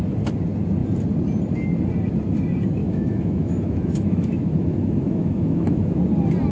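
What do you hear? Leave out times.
Airliner cabin noise during landing: a steady engine and airflow rumble.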